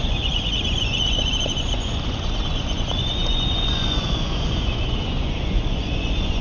United States Minor Outlying Islands - Laysan albatross soundscape ...
Laysan albatross soundscape ... Sand Island ... Midway Atoll ... recorded in the lee of the Battle of Midway National Monument ... open lavalier mics either side of a furry covered table tennis bat used as a baffle ... laysan albatross calls and bill rattling ... very ... very windy ... some windblast and island traffic noise ...